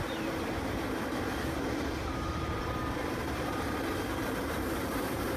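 Caterpillar 980K wheel loader at work, its diesel engine running steadily with a heavy noisy rumble and a faint thin whine that comes and goes; the sound cuts in suddenly just after the start.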